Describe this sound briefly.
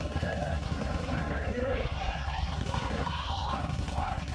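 Several people talking over one another above a steady low rumble of a motorcycle engine idling close by.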